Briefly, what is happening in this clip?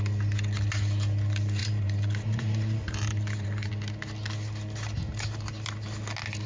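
Hands opening a small diecast toy car's window box: scattered clicks, scrapes and rustles of cardboard and plastic packaging, a box that is hard to open. A steady low hum runs underneath.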